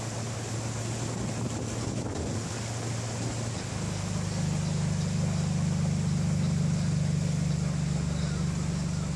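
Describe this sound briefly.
Small motorboat's engine running steadily under water and wind noise.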